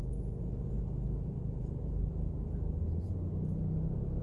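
Steady low rumble of a car engine idling, heard from inside the cabin, with faint chewing of a mouthful of burger.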